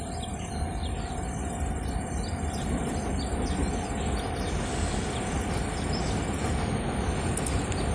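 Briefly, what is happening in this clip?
A freight train approaching from a distance: a low rumble that grows steadily louder, over a steady thin insect chirring.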